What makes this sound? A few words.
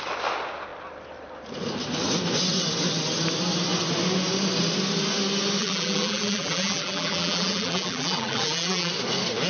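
motorcycle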